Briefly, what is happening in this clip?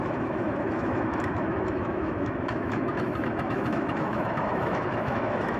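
Model 2-6-0 Mogul locomotive running along garden railway track: a steady mechanical running noise with faint clicks throughout.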